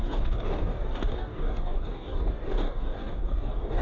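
Wind buffeting the microphone: a steady, loud rumbling rush with no clear tone in it.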